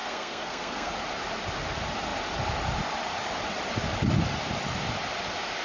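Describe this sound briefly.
EP2D electric multiple unit approaching from a distance: a steady running noise that grows slowly louder. Irregular low gusts of wind buffet the microphone and are the loudest moments.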